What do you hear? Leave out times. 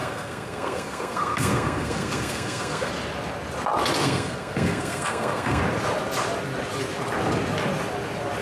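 Bowling alley sound: several sharp crashes of balls hitting pins, each ringing out briefly, over a steady background of voices and chatter.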